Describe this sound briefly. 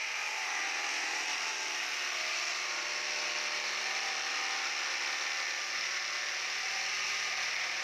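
Corded jigsaw cutting through a plywood panel, its motor whining steadily as the blade saws.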